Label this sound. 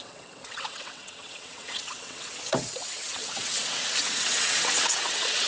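kayak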